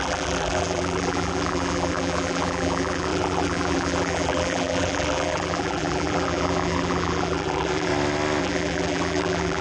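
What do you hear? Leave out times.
Paramotor engine and propeller running in flight.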